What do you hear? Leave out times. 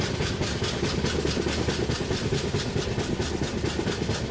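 Passenger train running along the track, heard from the coach door: a steady rumble with the wheels clattering over the rails.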